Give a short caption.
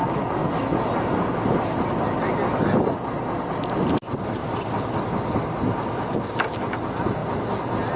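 Steady running noise of a fishing boat's engine, with men's voices over it.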